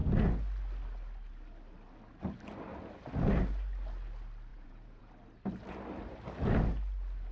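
Rowing strokes at a steady, unhurried rate, about one every three seconds: each a short knock followed a second later by a loud rushing whoosh that fades away before the next stroke.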